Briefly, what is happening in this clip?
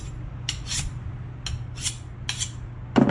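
Fillet knife being sharpened on a chef's sharpening steel.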